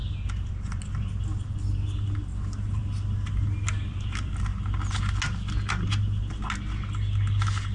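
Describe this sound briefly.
Scattered small clicks and rustles of wires and a plastic quick-disconnect connector being handled and plugged together at a 12-volt battery, over a low steady hum.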